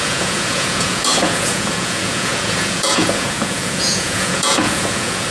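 Sliced mushrooms and shallots sizzling steadily in butter in a stainless steel pot on high heat while being stirred, with a utensil knocking sharply against the pot three times.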